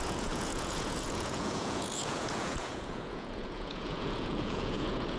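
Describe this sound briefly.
Large fixed-spool beachcasting reel being wound in, its gears whirring, over wind rumbling on the microphone and surf washing the shore.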